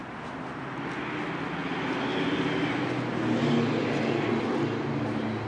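A passing vehicle's engine, growing louder to a peak about three and a half seconds in and then starting to fade.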